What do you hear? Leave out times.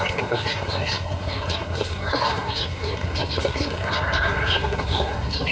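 Ducklings peeping in short calls while their bills tap and peck at seed feed in a stainless steel bowl, making many quick clicks, over a steady low rumble.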